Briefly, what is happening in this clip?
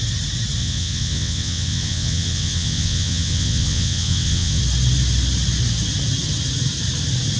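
Steady high-pitched insect chorus, even and unbroken, over a low wind rumble on the microphone.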